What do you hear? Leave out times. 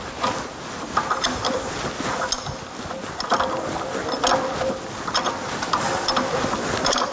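Metal clinks, clanks and knocks from hand tools and steel parts as the crankshaft timing sprocket is fitted onto a car engine on a stand.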